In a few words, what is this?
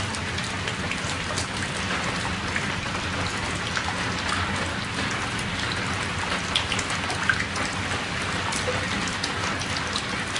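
rain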